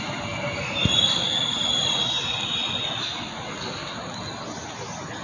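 ITX-Maeum electric train approaching along a curved track: several high, steady squealing tones over a low rumble, with one sharp click about a second in.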